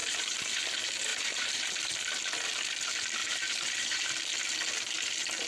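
Hot oil sizzling in an aluminium kadai after deep-frying chicken leg pieces, a steady hiss.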